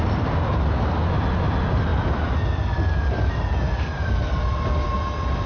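Steady low rumble of a moving vehicle, with faint high squealing tones that slide slowly downward now and then.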